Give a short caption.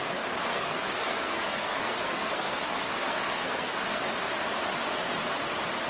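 Shallow, rocky mountain river running over stones: a steady rush of water.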